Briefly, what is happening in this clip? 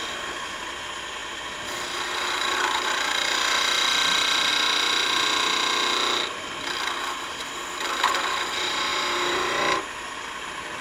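Wood lathe running while a skew chisel takes a series of cuts on a spinning spindle, each pass a hissing shaving sound.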